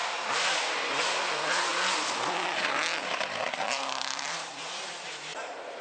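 Rally car engine revving hard and easing off several times as it drives a gravel corner, over a hiss of tyres and gravel. The sound drops abruptly to a quieter level about five and a half seconds in.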